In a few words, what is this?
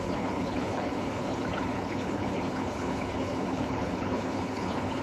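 soundtrack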